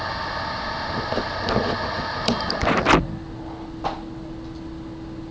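Recorded sound of a hard drive on the bench: a steady whirring noise, then a few sharp clicks about two to two and a half seconds in, the loudest part. A steady low hum follows and cuts off suddenly near the end.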